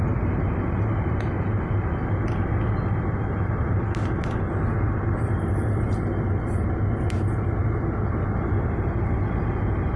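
Steady driving noise of a car heard from inside its cabin: an even low rumble from the road and engine, with a few faint clicks.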